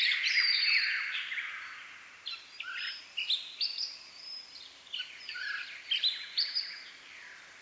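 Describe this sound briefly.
Songbirds singing.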